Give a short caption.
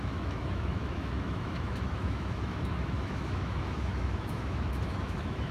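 Strong typhoon wind blowing steadily: a dense rushing noise with a heavy low rumble.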